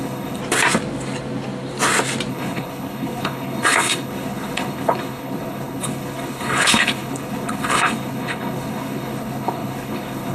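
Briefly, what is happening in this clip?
Kitchen knife slicing yellow potatoes on a plastic cutting board.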